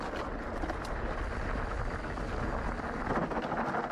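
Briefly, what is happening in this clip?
Wind buffeting the microphone of a camera riding along on an e-bike, a steady noisy rush with a strong low rumble underneath.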